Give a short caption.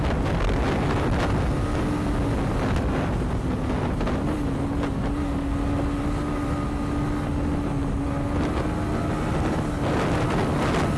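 Yamaha MT-15's single-cylinder engine running at a steady cruising speed, with heavy wind noise on the microphone.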